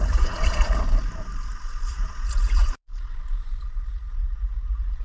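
Water gurgling and lapping against a kayak's hull as it moves down a river, over a steady low rumble. The sound drops out for an instant about three seconds in and comes back quieter.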